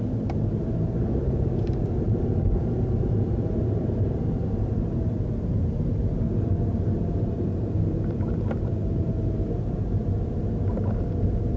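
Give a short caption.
Steady low rumble of a car driving at city speed, heard from inside the cabin, with road and engine noise. A faint whine above it rises and falls several times as the car speeds up and slows.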